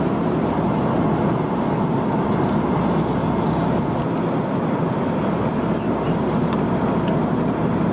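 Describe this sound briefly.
Steady roar of a four-engined Airbus A340-300's jet engines and rushing air, heard from inside the passenger cabin.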